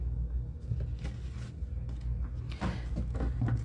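Small handling sounds of paper crafting on a tabletop: paper and supplies shifting, with a few soft knocks and a sharper tap about three seconds in, over a low steady hum.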